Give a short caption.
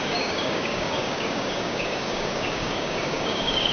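Woodland ambience.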